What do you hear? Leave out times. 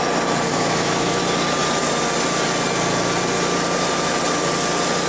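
Wood-Mizer portable band sawmill's engine running steadily.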